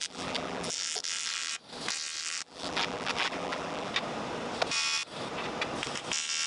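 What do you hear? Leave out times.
TIG welding arc buzzing as short tack and bead runs are laid on a metal frame, the arc striking and cutting out several times.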